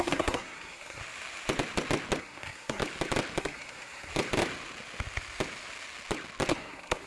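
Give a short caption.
Fireworks display.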